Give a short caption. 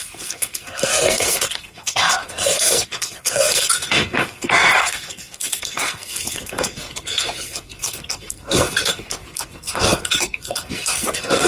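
Close-up eating sounds: noodles slurped and a thin corn drink sipped from glasses and spoons, with chewing and chopsticks and spoons clicking against bowls, plates and glass.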